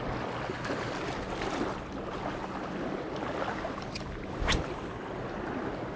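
Small waves lapping on a pebbly lakeshore, with wind on the microphone. A brief knock comes about four seconds in.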